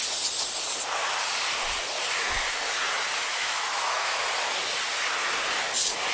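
Pet grooming blower running steadily, its air blasting through the hose nozzle into a wire cage to dry a wet Persian cat. The rushing sound shifts about a second in as the nozzle is moved.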